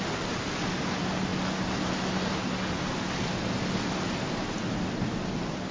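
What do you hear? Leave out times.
Rushing water and wind on the microphone as a large motor yacht churns past through choppy water, throwing a heavy wake.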